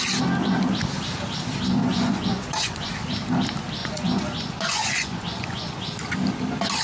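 Metal spoon knocking and scraping in a bowl as raw squid is stirred together with sauces, with a handful of sharp clicks spaced a couple of seconds apart.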